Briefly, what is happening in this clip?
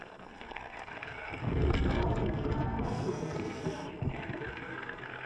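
Scuba diver breathing through an Atomic regulator underwater.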